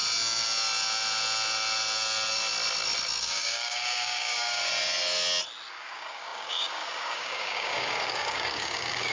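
Power tool cutting the corner off a metal roof-deck mount bracket: a loud, steady whine with a hiss that runs for about six seconds and then cuts off abruptly. A quieter rushing noise builds again over the last few seconds.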